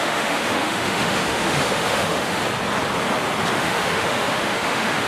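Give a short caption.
Small waves breaking and washing up a sandy beach: a steady rush of surf that swells and eases slightly.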